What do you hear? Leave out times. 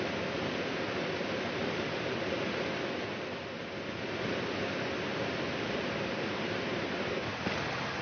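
Steady rush of a fast mountain stream tumbling over rocks, swollen by heavy rain upstream.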